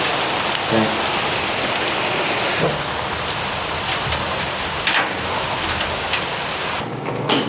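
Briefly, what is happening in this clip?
Steady rain falling, an even hiss, with a few light knocks over it.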